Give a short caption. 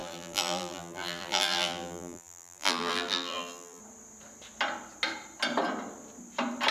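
Hand tools on the steel frame of a portable band sawmill: a ratchet wrench clicking on the mount bolts and repeated sharp metal clanks and knocks as the push-bar mount is worked loose and shifted.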